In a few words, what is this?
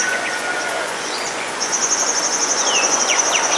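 insect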